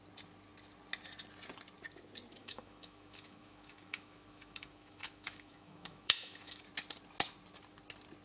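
Scattered small clicks and taps of a Märklin H0 model tank wagon's plastic body and metal chassis being handled and pressed shut, with two sharper clicks near the end.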